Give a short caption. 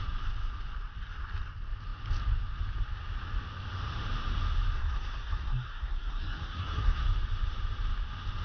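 Wind rushing over the microphone of a camera moving fast downhill, a steady buffeting rumble, over a continuous hiss of snowboard edges carving groomed snow.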